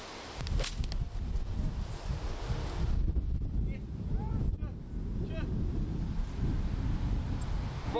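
A golf iron striking the ball out of long rough: one sharp crack about half a second in. It is followed by loud wind buffeting on the microphone.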